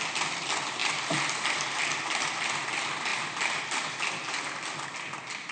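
Audience applauding, many hands clapping, dying away near the end.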